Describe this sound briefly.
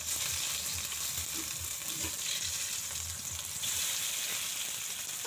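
Mustard-flower fritters sizzling in hot oil in a metal wok, with occasional sharp clicks of a spatula against the pan.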